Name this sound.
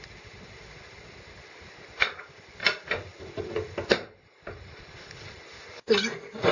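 saw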